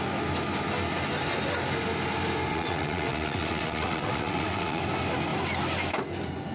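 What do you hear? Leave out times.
Steady drone of a mining drill rig's engine and machinery.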